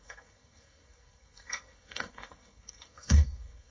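Light stand being assembled by hand: a few faint clicks and rattles of its parts, then one loud knock a little over three seconds in.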